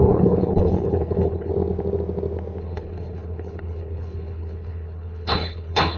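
Upright piano: a low chord struck at the start and left to ring, fading away over several seconds. Three sharp knocks about half a second apart come near the end, over a steady low hum.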